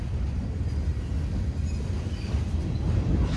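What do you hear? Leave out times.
Norfolk Southern freight train's cars rolling past with a steady low rumble and wheel clatter, and faint high squeals now and then.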